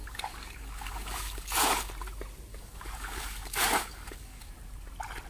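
Bamboo polo fish trap plunged hard into shallow river water: two loud splashes about two seconds apart, with smaller splashes and trickling water between. Each plunge presses the cone-shaped trap down onto the riverbed to pen in any fish.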